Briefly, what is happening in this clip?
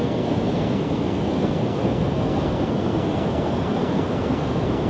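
Heavy storm surf breaking in a continuous deep rush of white water.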